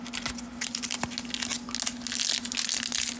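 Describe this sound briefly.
Foil wrapper of a 1991 Leaf Studio baseball card pack crinkled and torn open by hand.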